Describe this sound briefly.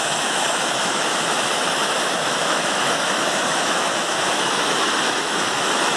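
Small waterfall cascading over smooth rock slabs into a stream: a loud, steady rush of water.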